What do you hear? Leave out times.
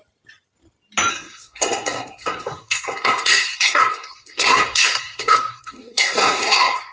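Steel bowl and spoon clinking and scraping against the rim and inside of a pressure cooker as whole cashews and raisins are tipped into the hot oil.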